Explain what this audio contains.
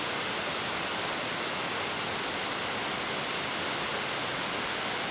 Soundscapes > Nature
Waterfall on International Falls trail
Slightly downstream and facing the largest drop on a series of waterfalls along the International Falls trail near the White Pass summit at the Canada-US border. Recorded on a Zoom H2n in 90-degree stereo mode.
alaska, field-recording, hiking-trail, international-falls, river, skagway, south-klondike-highway, water, waterfall, white-pass-summit